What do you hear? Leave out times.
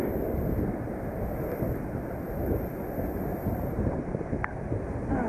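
Whitewater rapids rushing loudly and steadily close around an inflatable kayak, with wind noise on the microphone.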